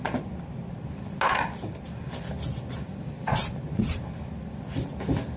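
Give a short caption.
A tin of dip tobacco and fingers being handled: a scatter of short clicks and taps.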